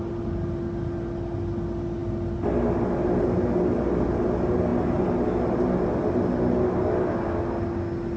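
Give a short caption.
DHC-6-400 Twin Otter's Pratt & Whitney PT6A turboprop engines and propellers heard from inside the cabin while taxiing: a steady drone with one strong note, swelling louder and easing off several times as power changes.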